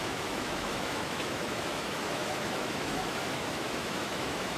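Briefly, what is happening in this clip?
Brook water rushing over a small waterfall or cascade.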